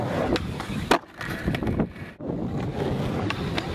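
Skateboard wheels rolling on concrete, with a sharp clack of the board about a second in and another near the end.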